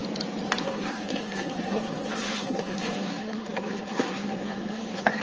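Steel ladle stirring thin, watery curry gravy in a granite-coated pan, the liquid sloshing, with a few sharp ticks of the ladle against the pan. A steady low hum runs underneath.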